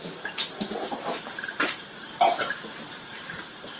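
A man coughing a few short times, the loudest about two and a half seconds in, from the burn of chilli powder in his mouth and throat.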